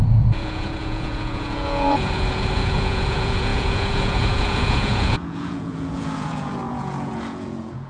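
Chevrolet Corvette C7 Grand Sport's V8 running at speed on a racetrack, heard in a string of short clips with abrupt changes. It starts with a loud low engine note, then steadier higher engine tones. Near the end it turns quieter, with the pitch falling as a car goes by the trackside microphone.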